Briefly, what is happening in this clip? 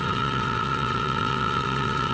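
Motorcycle engine running under way, its pitch rising and falling several times through gear changes.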